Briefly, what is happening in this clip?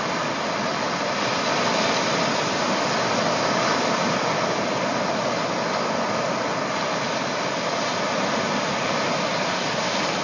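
Small waves washing onto the shore: a steady rushing that swells a little now and then.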